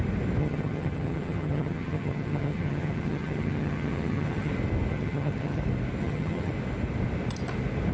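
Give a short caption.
Loud, steady machinery drone with a constant low hum and a thin high whine.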